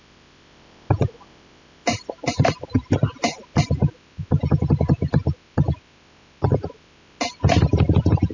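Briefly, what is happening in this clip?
Computer keyboard typing: irregular bursts of keystrokes with short pauses between them.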